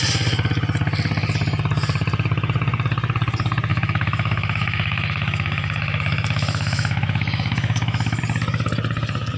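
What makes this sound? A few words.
engine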